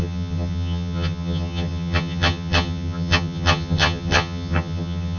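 Hammer striking, fastening a crosspole to an upright wooden pole of a shelter frame. Light taps at first, then a run of sharper knocks from about two seconds in, about three a second and loudest near the end.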